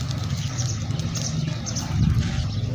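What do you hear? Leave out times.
Metal hoe scraping and scooping wet cement-gravel mix into an iron pan, with irregular scrapes and knocks.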